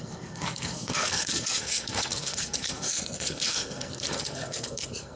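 A Rottweiler breathing hard in a series of short noisy breaths, irregular at roughly two a second, as it jumps up at a person.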